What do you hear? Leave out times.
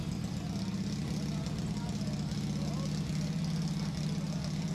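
Motorcycle engine running steadily.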